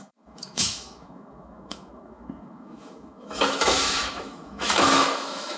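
Clicks and metal scraping from handling the base of a canister-fuelled indoor heater stove: a few sharp clicks, then two longer scraping slides about three and a half and four and a half seconds in, the second the loudest.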